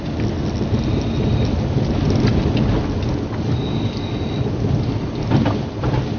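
Low rumble of a vehicle moving slowly along a narrow street. A faint high whistle comes and goes, and a few quick rattles or clicks come about five seconds in.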